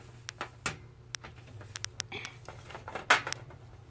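Small plastic toy figures clicking and tapping on a tabletop as they are handled and set down: a scattering of irregular light taps, the loudest a little past three seconds in, over a faint steady hum.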